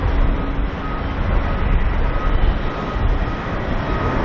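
Boeing 767-300ER's twin jet engines at takeoff thrust as the airliner lifts off and climbs away: a loud, steady rush of noise with a deep rumble underneath.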